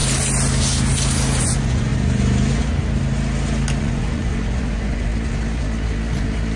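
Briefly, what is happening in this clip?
Pressure washer running: a steady engine hum under the hiss of a high-pressure water jet spraying mossy brick steps.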